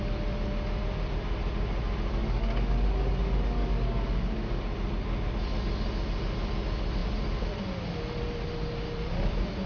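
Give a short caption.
Power steering pump of a 1978 Ikarus 250.12 bus whining over the bus's running diesel engine.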